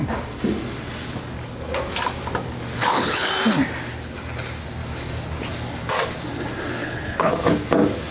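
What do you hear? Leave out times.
DeWalt cordless driver with a 12 mm socket backing out skid plate bolts in several short bursts, its motor whine rising in pitch as it spins up. A steady low hum runs underneath.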